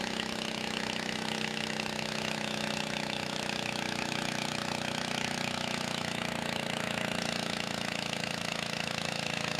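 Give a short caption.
A John Deere 210 garden tractor's engine running steadily under load as it drags a weight-transfer pulling sled down the dirt track, its pitch drifting slightly.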